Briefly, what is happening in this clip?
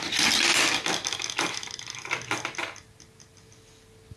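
Tinplate cone moulds for pastry cornets clattering and clinking against each other and the fluted tartlet tins in a tray as one is picked out.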